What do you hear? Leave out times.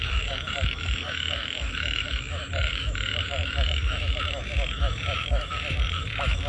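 Frogs croaking in chorus from a flooded field at night.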